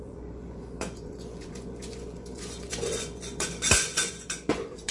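Stainless steel cookware and utensils clinking and knocking as cooked vermicelli is tipped and scraped out of a pressure cooker's steel inner container into a pot of milk: a few separate knocks, the loudest about four seconds in, over a steady low hum.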